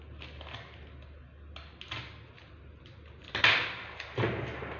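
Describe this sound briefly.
Tools being set down on a wooden tabletop: a few sharp knocks.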